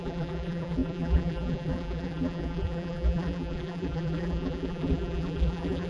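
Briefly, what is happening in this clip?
Heavy diesel harvest machinery running steadily in a wheat field: a constant engine drone with a steady low hum under even mechanical noise, unchanging throughout.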